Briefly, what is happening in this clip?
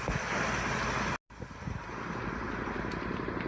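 Steady engine and wind noise of an aircraft filming from the air, heard from on board.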